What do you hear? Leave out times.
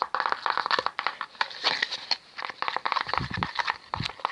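Glue and shaving-cream fluffy-slime mixture stirred with a metal spoon in a plastic bowl: a fast, irregular wet crackling of small clicks and pops.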